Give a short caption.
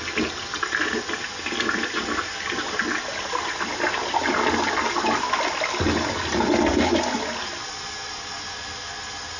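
Toilet flushing.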